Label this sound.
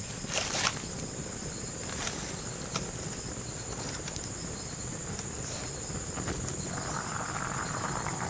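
fire fanning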